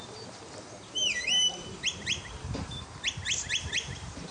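Shepherd's whistle giving commands to a working border collie: one swooping note that dips and rises again about a second in, then quick runs of short rising pips.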